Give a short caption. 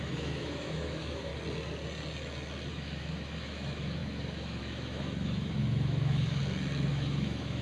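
Corded electric dog clipper running steadily as it shaves through a matted coat.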